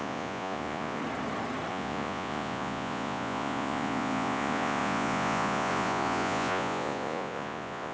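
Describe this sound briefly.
Diesel engines of farm tractors, John Deere tractors among them, running as they drive past one after another, with tyres hissing on the wet road.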